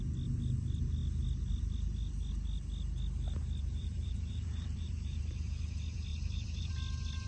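Insects chirping in a steady, even pulse of about four high chirps a second, over a constant low rumble.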